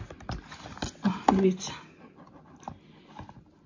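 Rustling and light knocks of a power bank and its paper packaging being handled on a table, loudest in the first second, then fading to a few faint taps.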